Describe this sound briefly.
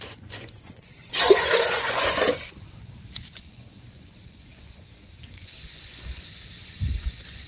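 Cookware clatters.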